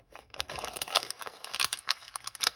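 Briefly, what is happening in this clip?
A packet of floral stickers being torn open and crinkled by hand.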